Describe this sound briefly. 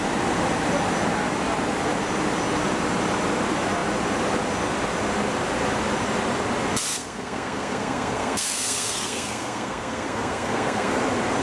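SEPTA Silverliner IV electric commuter train pulling out of the station and passing close by: a steady rumble and rattle of wheels and cars going past, with a few brief sharp noises.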